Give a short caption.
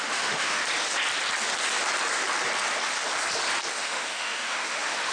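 Audience applauding steadily, many hands clapping together in a hall.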